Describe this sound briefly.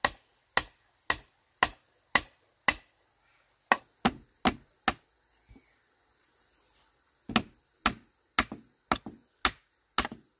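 A hammer knocking on a wooden pole while a crossbar is fixed to an upright post of a pole frame. A few scattered blows come first.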